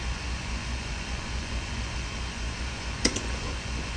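A single sharp computer mouse click about three seconds in, over a faint, steady low hum.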